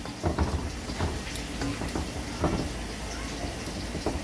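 A spatula stirring thick chicken curry in a large metal pot, with irregular scrapes and knocks against the pot over the sizzling and bubbling of the simmering curry.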